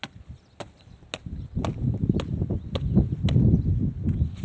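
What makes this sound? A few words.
clicks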